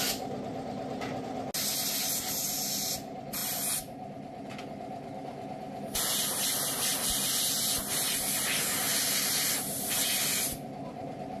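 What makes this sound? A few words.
air blow gun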